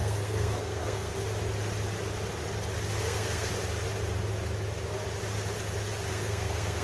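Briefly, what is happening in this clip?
Steady low engine drone of a ship or boat, with water rushing and wind buffeting the microphone.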